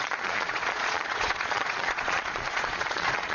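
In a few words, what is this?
applause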